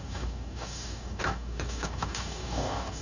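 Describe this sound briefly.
MacBook Pro A1150's aluminium case parts being pressed and snapped back into place by hand.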